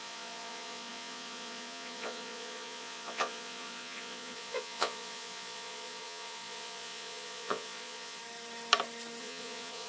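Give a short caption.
Light wooden knocks and clicks of pine blocks and a plastic glue bottle being handled and set down on a workbench, about ten at irregular intervals. They sound over a steady electrical hum.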